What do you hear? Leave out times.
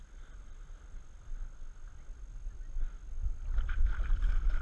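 Water sloshing and splashing around a Bernese Mountain Dog wading in shallow lake water, with wind buffeting the camera housing strapped to her back.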